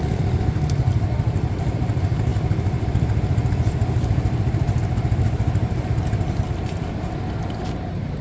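Steady low rumble of motor vehicle engines from road traffic.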